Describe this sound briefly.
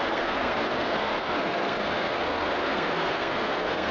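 Large mountain waterfall pouring over layered rock ledges: a steady, even rush of falling water.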